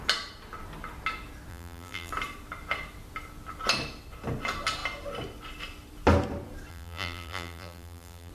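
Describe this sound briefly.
Cast-aluminium extension housing of an RE7R01A seven-speed automatic transmission being worked loose, pulled off and set down on a metal workbench: irregular metallic clanks, knocks and scrapes, with several sharper knocks among them.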